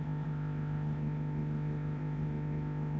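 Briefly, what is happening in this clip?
Boat's outboard motor running steadily at constant speed, its even hum unbroken throughout.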